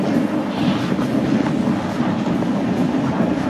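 Ford F-150 pickup driving across snow-covered lake ice: a steady, loud rumble of tires and running gear.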